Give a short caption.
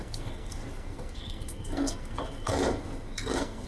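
Wooden spatula stirring and scraping a thick, wet white-sauce mixture with meat and cheese in a granite-coated pan, in irregular sticky strokes.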